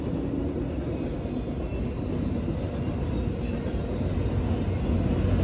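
Freight train of autorack cars rolling past at close range: a steady rumble and rattle of steel wheels on rail, with a few faint high wheel squeals, growing a little louder near the end.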